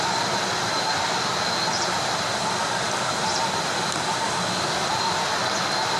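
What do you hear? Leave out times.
Steady rush of a shallow river running over stones, with a thin high steady tone through it and a few faint, short high chirps now and then.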